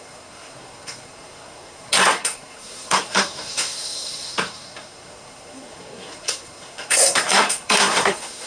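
Inside the cab of a VIRM double-deck electric train: a series of sharp knocks and metallic clatters, then near the end a single bell-like ding that rings on and fades.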